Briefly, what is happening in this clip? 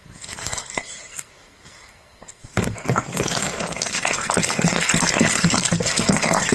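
Water pouring from a plastic jerrycan into flour in a metal basin, glugging in quick steady pulses as air gulps back into the can.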